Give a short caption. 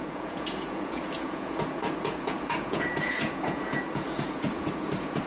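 Steamed blue crab shells being cracked and picked apart by hand.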